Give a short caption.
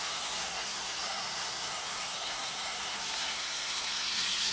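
Suzuki 4x4 engine running as the vehicle climbs a dirt track towards the listener, growing steadily louder.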